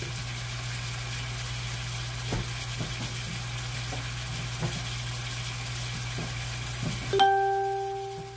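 Green beans and butter sizzling in a stainless steel skillet, a steady hiss with a few faint clicks. About seven seconds in, a metal clank rings out for about a second and the sizzle drops away.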